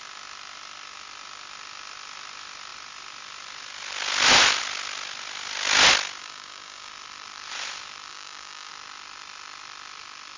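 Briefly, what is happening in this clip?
Steady hiss from the audio channel of an analog 1.2 GHz FPV video receiver.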